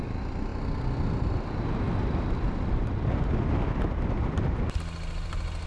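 BMW G310GS single-cylinder motorcycle being ridden on a dirt track, its engine buried in a dense rush of wind noise on the microphone. About four and a half seconds in this cuts off suddenly and gives way to a steadier low hum.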